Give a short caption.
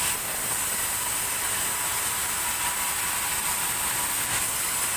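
Sawmill vertical band saw running and cutting through a large log: a steady mechanical run with a strong high hiss of the blade in the wood and a thin steady whine.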